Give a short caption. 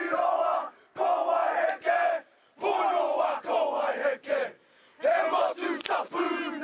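A rugby team performing a haka: many young male voices shouting the chant together in unison, in short phrases broken by brief pauses.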